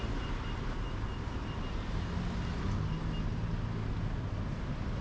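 Road traffic on a busy street: cars and vans running close by, with a vehicle's engine hum swelling about halfway through, and a faint high pulsed beeping in the first half.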